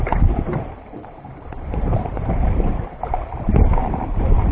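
Wind buffeting the microphone with small waves lapping against the dock, and one sharp knock about three and a half seconds in.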